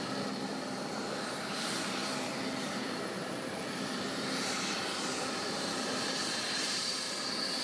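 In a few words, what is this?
jet engine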